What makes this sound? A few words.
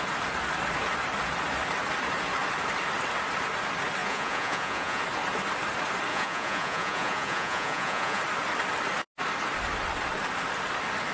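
rain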